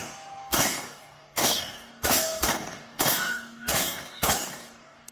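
Hi-Point C9 9mm pistol firing seven shots in a quick string, a little under a second apart, each with a short ringing tail. The pistol is new and unoiled, fired straight out of the box, and cycles through the string without a jam.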